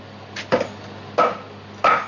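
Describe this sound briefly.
Machete chopping into an upright bamboo pole.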